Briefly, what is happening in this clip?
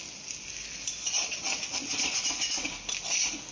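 Metal spatula scraping and stirring spiced potato cubes in a kadai, with oil sizzling underneath, in quick irregular strokes. The potatoes are browned and the roast is ready to come off the heat.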